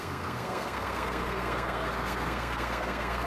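Crane truck's diesel engine running steadily with a low hum, under the chatter of people's voices.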